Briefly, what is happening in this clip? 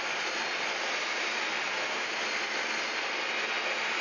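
Bosch table saw running and cutting a sheet of masonite hardboard.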